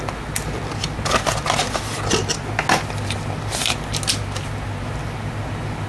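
Small objects being handled on a table, as in unboxing: a run of light clicks, taps and short scrapes, with one sharp click about three seconds in, then only a low room hum.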